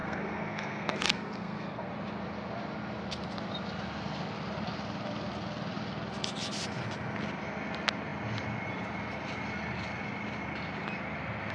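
Steady engine hum with one constant low tone over an even noise, broken by a few short sharp clicks.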